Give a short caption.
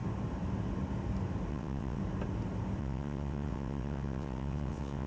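Steady cabin noise of an airliner in flight: the drone of the jet engines and rushing air heard from inside the passenger cabin, with a constant low hum.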